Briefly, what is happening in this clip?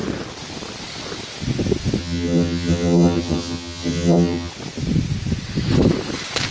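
Wind buffeting a handheld phone's microphone in irregular low gusts, with leaves rustling.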